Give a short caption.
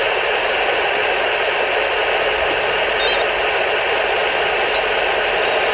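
Steady, static-like hiss of an RC model tank's engine sound unit playing through its small speaker.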